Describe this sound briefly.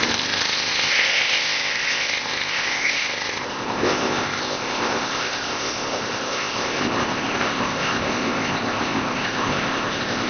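Wood lathe spinning a wooden plate while a hand-held abrasive and a cutting tool are worked against the wood: a continuous hissing, scraping noise.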